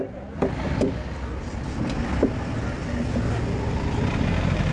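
Heavy cleaver chopping through a large trevally on a wooden table: about half a dozen sharp chops, most of them in the first two and a half seconds, over the steady low rumble of a vehicle engine.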